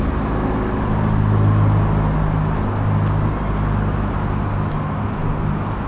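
Tram running along the line: its electric traction motors hum in a few steady low tones over the even rolling noise of wheels on rails.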